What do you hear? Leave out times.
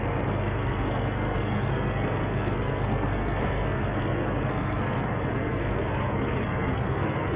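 A ship's engine running steadily with a loud low drone, mixed with a constant rushing noise, heard from the deck of the vessel under way.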